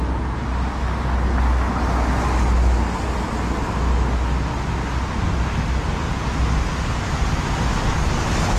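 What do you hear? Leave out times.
City street ambience of traffic noise.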